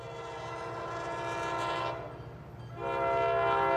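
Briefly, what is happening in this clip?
Nathan K5LA five-chime air horn on an approaching EMD FP9A diesel locomotive, blowing two long blasts for the road crossing over the drone of its diesel engine.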